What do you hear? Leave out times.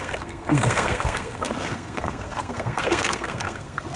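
Small snook splashing at the surface as it is reeled in and swung up to the side of a small boat.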